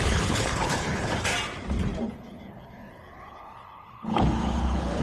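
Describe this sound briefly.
Film action soundtrack of cars.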